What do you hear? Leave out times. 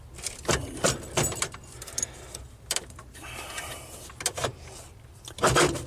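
Irregular clicks, taps and rustling of hands working a control cable and its rubber grommet through the firewall under a Jeep's dashboard.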